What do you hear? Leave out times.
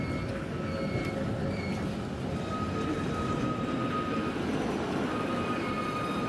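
City tram running on its rails: a steady rumble with thin high squealing tones from the wheels.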